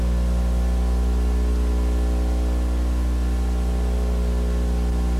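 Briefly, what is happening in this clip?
Steady electrical mains hum with many evenly spaced overtones, over a constant hiss of line noise.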